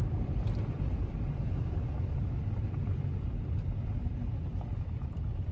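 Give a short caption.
Car driving on a gravel road, heard from inside the cabin: a steady low rumble of tyres on gravel and engine, with a few faint clicks.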